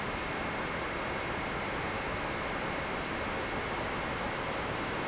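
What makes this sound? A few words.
jet engine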